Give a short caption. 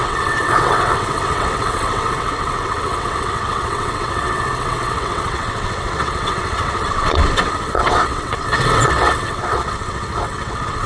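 Side-by-side UTV engine running at low speed while the machine crawls over a rocky trail, with scattered knocks and clunks from the vehicle going over rocks.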